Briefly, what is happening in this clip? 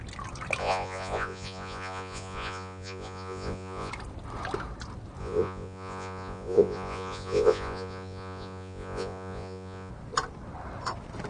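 Old hydraulic oil dripping and trickling from the underside of a Case 4230 tractor into a drain pan, in irregular drips, with a few light clicks and knocks from hands working the filter housing loose.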